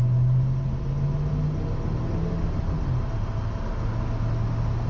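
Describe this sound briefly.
Car engine idling while stopped, heard from inside the car, with a steady whine over the low engine hum.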